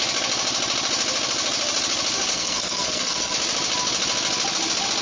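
Husky pneumatic impact wrench hammering in rapid, steady blows on a wheel lug nut; it starts abruptly.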